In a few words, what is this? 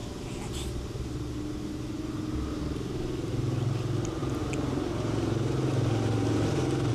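vehicle engine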